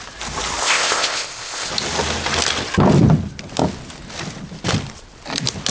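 Footsteps and rustling through dry brush and leaf litter as a dead birch pole is grabbed and dragged, with one heavy thump near the middle and sharp snaps and clicks of twigs after it.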